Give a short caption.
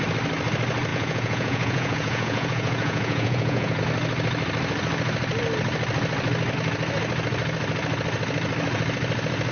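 A small engine running steadily at a constant speed, without pause.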